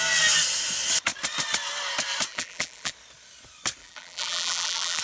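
Pneumatic coil roofing nailer driving nails into plywood roof decking: a string of about a dozen sharp shots starting a little over half a second in. A steady hiss with a faint hum runs under them at the start and again near the end.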